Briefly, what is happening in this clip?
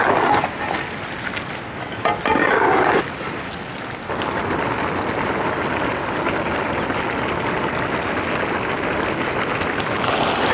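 Chicken stirred and scraped in a pan of hot oil.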